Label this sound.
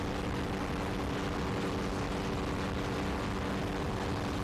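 rotary engine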